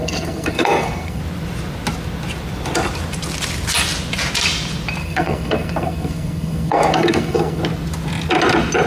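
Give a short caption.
Pipe wrench working on a brass flare fitting of a flexible gas connector: irregular bursts of metal clicks and scrapes as the wrench is swung and its jaw reset to tighten the joint. A faint low hum runs underneath.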